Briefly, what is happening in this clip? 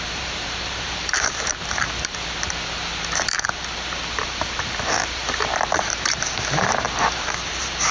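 Irregular rustling and crackling close to a camcorder's microphone, over a steady hiss and a low hum.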